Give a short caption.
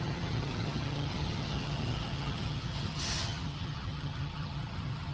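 Heavy diesel earthmoving machinery running steadily.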